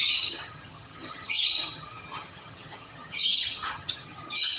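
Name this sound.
bird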